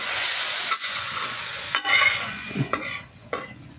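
Onion-and-spice masala gravy sizzling on a large iron tawa while a spatula stirs and scrapes through it, with a knock of the spatula every second or so. The sizzle dies down sharply about three seconds in.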